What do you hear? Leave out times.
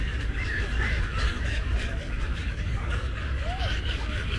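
A large flock of gulls calling over one another, many short rising-and-falling cries overlapping without pause, over a steady low rumble.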